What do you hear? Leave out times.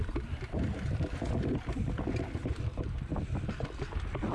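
Mountain bike riding fast down a dirt singletrack: wind buffeting the camera's microphone over tyre noise, with constant rattling and knocks from the bike on the rough trail.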